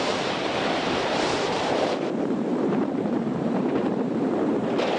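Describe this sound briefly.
Strong wind blowing hard across the microphone, over small waves washing onto a gravelly beach.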